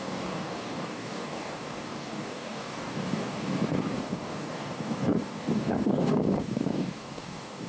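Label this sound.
truck engine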